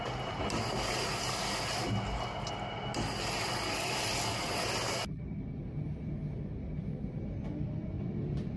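Background noise, a steady hiss and rumble with a few sharp clicks. About five seconds in it changes abruptly to a quieter, duller noise.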